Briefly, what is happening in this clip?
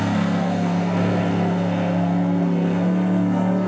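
Lifted mud truck's engine revving hard.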